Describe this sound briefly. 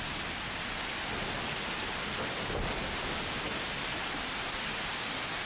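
Heavy rain falling on a metal shed, a steady dense patter and hiss.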